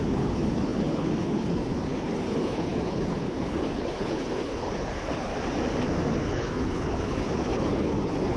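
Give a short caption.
Ocean surf breaking and washing up the beach, with a steady low rumble of wind buffeting the microphone.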